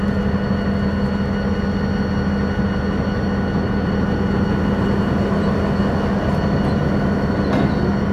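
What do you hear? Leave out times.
EMD GP39M and GP38-2 diesel locomotives running with a steady engine drone.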